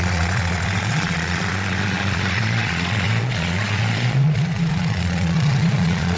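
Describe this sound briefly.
Several demolition-derby pickup trucks' engines idling and revving over a steady wash of engine noise.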